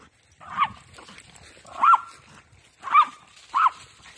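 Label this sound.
dog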